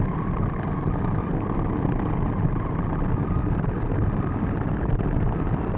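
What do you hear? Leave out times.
RC car driving on asphalt, heard from on board: steady rumble of tyres on the rough road with a faint motor whine.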